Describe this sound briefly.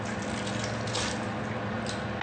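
Wet squelching and sharp snaps of a burbot being skinned by hand on a plastic cutting board, as the slippery skin and head are pulled and worked loose. The snaps come several times.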